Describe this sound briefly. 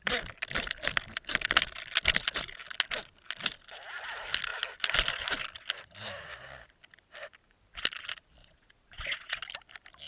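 Water rushing and clicking around a line-mounted underwater camera as the lure is reeled in, in irregular bursts with short pauses.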